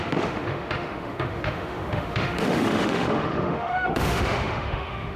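Aerial fireworks shells bursting overhead: a series of bangs and crackles, with the loudest boom a little over three and a half seconds in.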